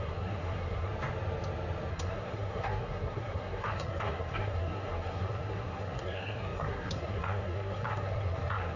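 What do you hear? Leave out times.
Cookware heating on the stove, with irregular sharp ticks and clicks from the pan and pot over a steady low hum.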